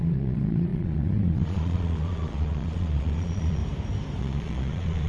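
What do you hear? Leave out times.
A vehicle engine running with road traffic noise, steady and rumbling.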